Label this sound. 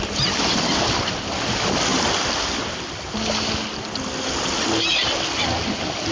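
sea waves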